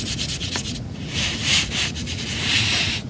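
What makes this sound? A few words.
paintbrush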